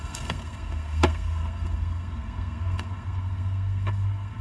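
Steel spanners clicking on the brass compression nuts of a quarter-turn ball valve as the nut on a copper gas pipe is tightened onto its olive. There are about six sharp metallic clicks, the loudest about a second in, over a steady low hum.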